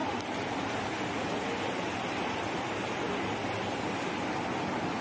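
Fast-flowing floodwater rushing, a loud and steady noise of moving water.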